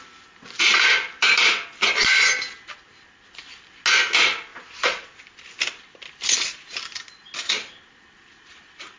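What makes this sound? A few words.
metal pipe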